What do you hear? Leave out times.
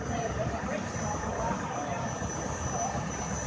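Murmur of an outdoor crowd over a steady low rumble.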